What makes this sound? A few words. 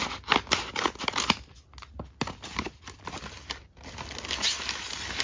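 paper packaging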